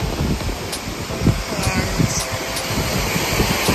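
Wind buffeting the microphone in loud, uneven gusts, with the surf of a rough sea breaking on the shore beneath it.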